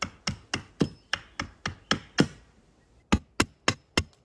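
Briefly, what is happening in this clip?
A small hand saw cutting through a dry pine log in two bouts of back-and-forth strokes.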